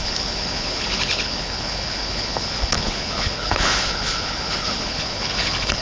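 Insects buzzing in a steady high-pitched drone, with three sharp clicks about two and a half, three and a half and five and a half seconds in.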